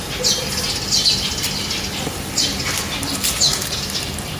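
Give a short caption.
Small birds chirping, with many short high chirps scattered throughout, over a faint steady low hum.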